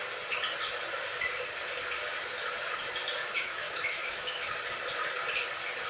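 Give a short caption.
Steady noise of running, splashing water with many small drip-like ticks throughout.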